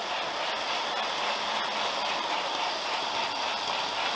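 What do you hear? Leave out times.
Lionel O-gauge train running past on three-rail track: a steady rolling clatter from the freight cars' wheels.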